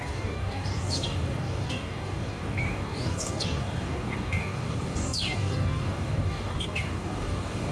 Coney Island, Brooklyn, NY, USA - Riegelmann Boardwalk
Ocean Sounds.
Zoom H4n